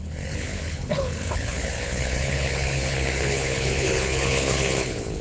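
A motor engine passing by: its steady note builds about one and a half seconds in, holds, then drops in pitch and fades about five seconds in.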